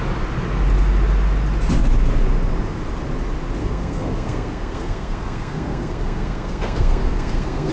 Soundscapes > Urban
OM-08 vs EM272 outdoor - OM-08 version
Outdoor mic comparison : Rycote OM-08 vs Clippy EM272 – EM272 version. For my friend Nico and all of you who might be interested, here is a microphone comparison between Rycote OM-08 and Micbooster Clippy EM272. This is the EM272 version, recorded from my balcony. One can hear a generic suburban atmosphere, with some cars passing by in the street, some people talking (kid and adults), and noises from the surroundings. Mics were placed about 36cm apart. Recorded with zoom H5Studio.
balcony, comparison, OM-08, outdoor, Rycote, street